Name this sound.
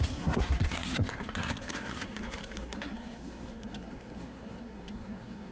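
book pages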